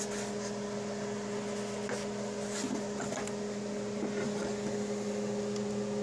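Yellow plastic tool case being unlatched and opened: a few sharp plastic clicks and knocks, the loudest about one and a half seconds in, over a steady low hum.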